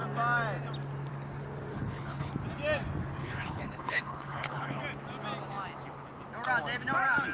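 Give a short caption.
Players' voices calling and shouting across an outdoor field during an ultimate frisbee point, over a steady low hum, with a few sharp clicks in between.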